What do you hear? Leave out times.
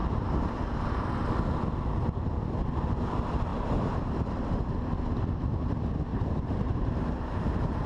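Motorcycle cruising at motorway speed, heard from on the bike: a steady rush of wind buffeting the microphone over the engine and road noise.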